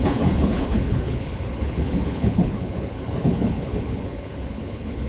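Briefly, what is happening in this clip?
Seibu 6000 series electric train running, heard from inside the car.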